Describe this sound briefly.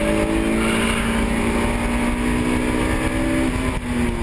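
Honda S2000's four-cylinder engine heard from inside the cabin under hard track driving.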